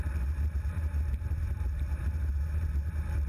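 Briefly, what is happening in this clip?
Steady, loud low rumble of wind and road vibration picked up by a handlebar-mounted GoPro HD2 on a road bike in motion.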